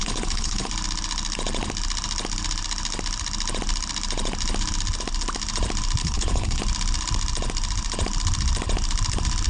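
Tiny M17 1.6cc four-stroke hit-and-miss model engine running, with sharp pops at uneven spacing, a few a second, over a steady mechanical hiss and a faint high whine.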